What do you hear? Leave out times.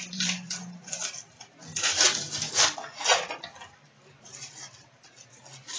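Hands opening and handling a pack of hockey trading cards.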